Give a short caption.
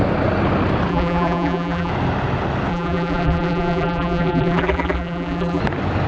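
Heavy diesel trucks running and driving off, a steady mix of engine and exhaust noise.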